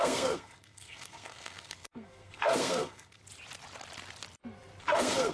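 A man's loud, wet sneeze, the same sneeze repeated three times about two and a half seconds apart, each a sudden burst with a falling cry in the voice.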